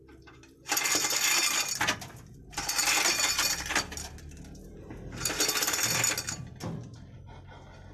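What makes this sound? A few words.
chain hoist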